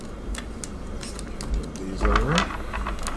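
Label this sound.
wrapper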